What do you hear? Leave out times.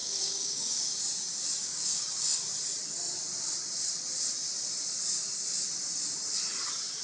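Airbrush hissing steadily with compressed air as it sprays paint onto poster board.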